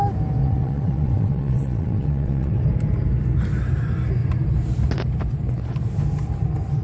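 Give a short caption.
Car driving along a road, heard from inside the cabin: a steady low engine and tyre rumble.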